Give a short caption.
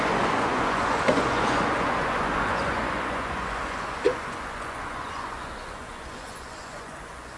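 Sizzling in a camp oven as coconut milk is poured over frying vegetables and curry paste, dying away gradually as the liquid cools the pan.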